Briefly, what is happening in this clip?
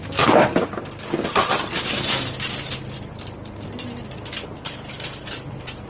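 Steel body-grip traps and their chains clinking and jangling as they are picked up and handled: irregular metallic clinks.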